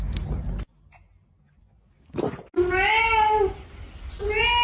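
A cat meowing twice at a closed door: two drawn-out meows about a second each, each rising then falling in pitch.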